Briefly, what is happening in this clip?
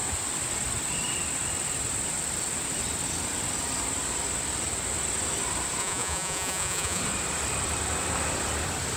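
A steady, high-pitched insect chorus of crickets, unbroken throughout, over a faint low outdoor rumble.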